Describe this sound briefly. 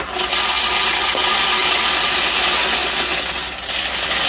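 Whole roasted coffee beans poured from a bag into the bean hopper of a DeLonghi PrimaDonna Soul coffee machine.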